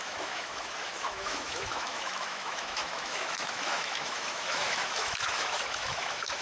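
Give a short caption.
River water rushing and gurgling along a paddled aluminium canoe.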